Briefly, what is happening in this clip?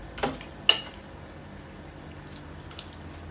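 Spoons and forks clinking and scraping against ceramic plates during a meal: a few scattered clinks.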